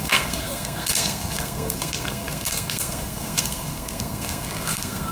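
Handling noise from a phone being moved and set in place: scattered sharp clicks and taps, the loudest about half a second in, over a low steady room hum.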